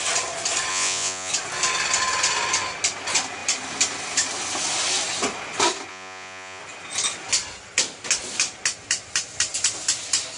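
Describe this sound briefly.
Metal-spinning lathe running, with the scrape and hiss of a hand-held forming tool pressed against a spinning iron sheet as it is shaped into a bowl.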